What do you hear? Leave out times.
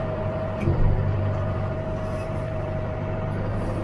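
John Deere tractor running steadily, heard from inside the cab, with a constant whine over the engine hum.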